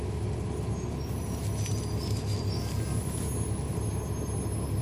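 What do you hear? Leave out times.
Cummins ISL9 straight-six diesel of a NABI 40-SFW transit bus heard from on board, running steadily with a low rumble and a few faint clicks.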